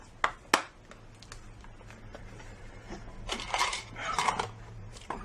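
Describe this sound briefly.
Scattered small clicks and knocks of a plastic charger case and its parts being handled and fitted together.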